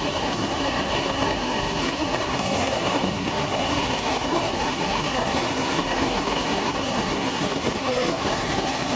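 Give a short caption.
Continuous factory machinery noise: a steady hum with a few held tones over a dense rumble.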